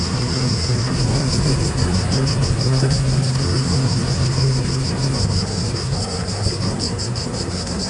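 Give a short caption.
Cicadas buzzing in a steady, rapidly pulsing high drone.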